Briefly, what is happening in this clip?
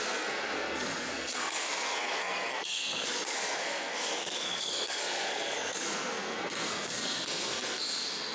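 Squash rally: repeated sharp racket hits and the ball smacking the court walls and floor, with short high shoe squeaks on the court floor, over a steady background of voices.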